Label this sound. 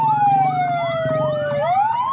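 siren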